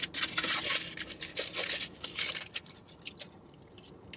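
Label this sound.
aluminium foil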